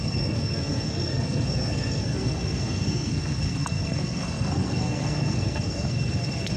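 Steady outdoor background: a low rumble with two constant high thin tones over it, and a faint tick about three and a half seconds in and again about six and a half seconds in.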